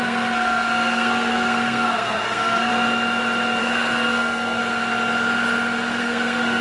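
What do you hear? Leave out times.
Bucket truck's engine running with the PTO engaged, driving the hydraulic pump as the aerial boom is raised.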